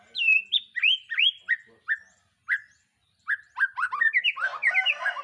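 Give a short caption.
Caged white-rumped shama, a young bird just out of its spotted juvenile plumage, singing in four loud bursts of rapid whistled notes and dense chattering phrases, with quiet gaps between them.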